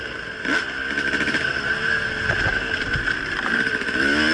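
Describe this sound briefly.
2010 Husqvarna WR300 two-stroke enduro engine riding a bumpy dirt trail, its revs rising and falling through the corners, with a Suzuki RM250 two-stroke following close behind. Short knocks from the bike hitting bumps are mixed in.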